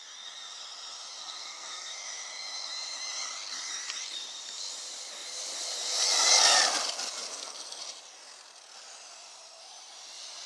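Arrma Typhon 6S RC buggy's brushless electric motor whining under throttle on a 4S battery, pitch shifting with speed. It grows louder and passes closest about six and a half seconds in with a brief rush of noise, then fades, swelling once more near the end.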